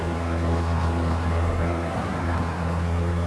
Gabre, France - Little truck
Little truck on the road, Zoom H6
March 2018